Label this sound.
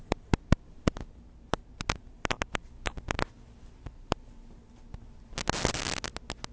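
handling noise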